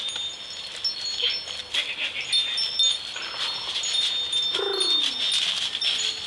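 Footsteps crunching through dry fallen leaves and seed balls during a chase, with irregular crackles. Thin high ringing notes sound on and off behind them, and a short falling cry comes about five seconds in.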